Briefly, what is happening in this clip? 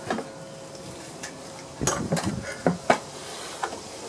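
Handling clatter: pliers clicking on a fuel-line hose clamp and the plastic fuel tank of a lawn mower knocking as it is lifted off the engine and set down, in irregular clusters of clicks and knocks.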